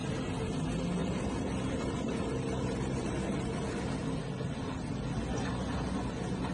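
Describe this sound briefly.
Diesel engines of a loaded lorry and backhoe loaders running, with faint steady engine tones, under a steady wash of noise from flowing floodwater.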